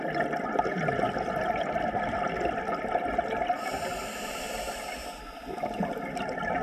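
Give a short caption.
Scuba regulator breathing heard underwater: a churning, bubbling exhalation noise, broken at irregular intervals by short hissing inhalations.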